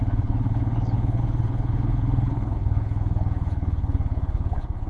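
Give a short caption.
Royal Enfield Himalayan's single-cylinder engine running at a steady riding speed, heard from the bike as it travels.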